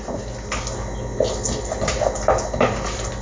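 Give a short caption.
A utensil stirring and scraping a wet batter of mashed sweet potato, buttermilk, honey and melted butter around a mixing bowl, a sloppy liquid stirring sound with a few light knocks of the utensil against the bowl.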